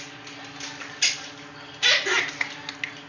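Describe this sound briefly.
Copper winding wire being hand-wound onto a toroidal transformer core.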